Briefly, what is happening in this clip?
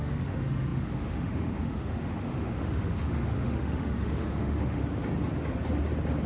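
A car engine idling steadily: a low, even drone.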